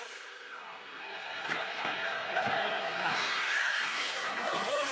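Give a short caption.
Race-car engines heard in three separate clips. First a Porsche 911 GT3 Cup car drives past at speed.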